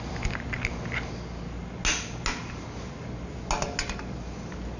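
Sharp metallic clicks of a torque wrench and its socket on the flange bolts as they are tightened to final torque: two clicks about half a second apart about two seconds in, then a short cluster of clinks near four seconds.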